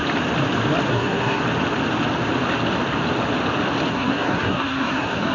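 Heavy rain pouring steadily onto trees and foliage, a dense, even hiss.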